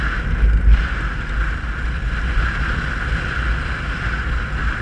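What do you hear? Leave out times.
Dirt bike engine running steadily under way, with wind noise on the helmet-mounted microphone.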